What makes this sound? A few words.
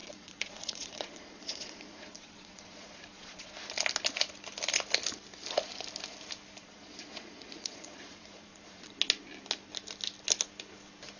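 hand handling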